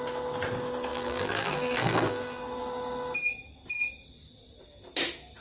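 CNY portable computerized embroidery machine's motor humming steadily, with a knock about one and a half seconds in, stopping about three seconds in. Two short high beeps from its touch-screen buttons follow, then a sharp click near the end.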